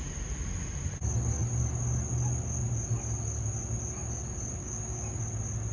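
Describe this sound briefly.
Insects chirring steadily: one continuous high-pitched, slightly pulsing trill, with a low rumble underneath.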